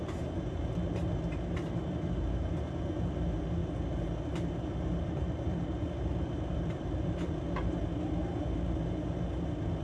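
Steady machine hum filling a small room, with a few faint clicks of eating utensils against plates.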